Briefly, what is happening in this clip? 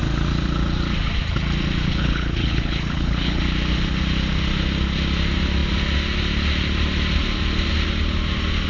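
Racing kart engine running under throttle, heard from onboard the kart.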